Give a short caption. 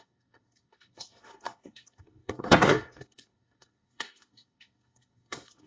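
Cardboard trading-card box being handled and opened.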